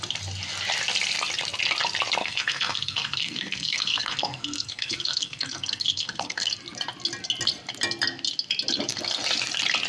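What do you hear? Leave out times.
Purple yam (garadu) cubes deep-frying in hot oil: steady sizzling and crackling, with short metal clicks and scrapes as a wire spider strainer stirs and lifts the fried pieces from the kadai.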